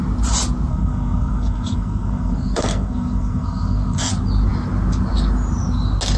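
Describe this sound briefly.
Dry autumn leaves handled on a sketchbook page.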